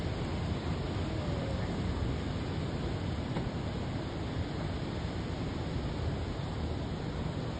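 Steady rush of the Rhine Falls waterfall and the churning river below it, with wind buffeting the microphone.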